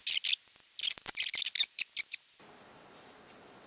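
A sheet of paper with a printed PCB pattern, cut out with scissors, being handled and laid down. It gives two crisp rustling bursts in the first two seconds, then a few light clicks.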